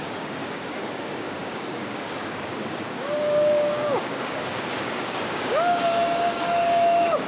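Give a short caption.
A small waterfall rushing steadily into its pool.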